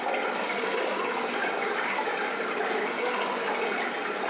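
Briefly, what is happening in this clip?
Aquarium water circulation: a steady rush of running, splashing water with small crackles.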